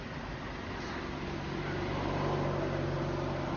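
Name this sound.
vehicle engine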